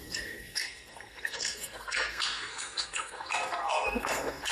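Close-up chewing and mouth sounds of people eating mutton biryani: irregular smacks and clicks, several a second.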